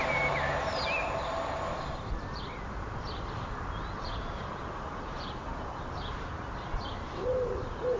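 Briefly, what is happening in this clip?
Small birds chirping over the low hum of a distant diesel train.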